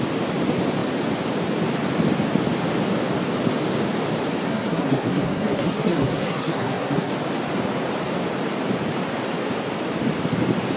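Wind buffeting the microphone: a steady low rushing rumble with small gusts.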